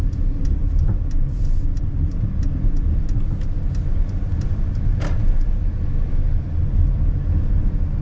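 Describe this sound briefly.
Mercedes-Benz Sprinter van driving in town, heard inside the cab: a steady low rumble of engine and tyre noise, with scattered faint clicks.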